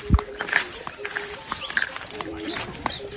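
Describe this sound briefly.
Birds chirping all around in many short calls, mostly quick falling chirps, with the soft steps of someone walking through tall grass.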